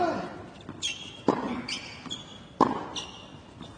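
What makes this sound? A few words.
tennis rally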